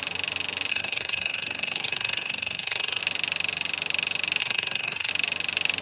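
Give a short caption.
Film projector running steadily, a whirr with a fast, even clatter, as an old-film effect.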